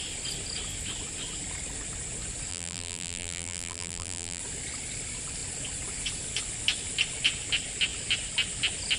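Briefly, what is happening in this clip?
Field ambience of insects: a steady high-pitched drone.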